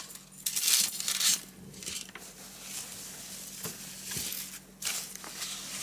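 Swimwear fabric rustling and rubbing as hands grab and shift handfuls of bikinis in a full dresser drawer, in irregular bursts, the loudest about a half to one seconds in.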